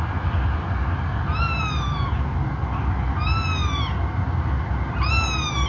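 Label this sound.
kitten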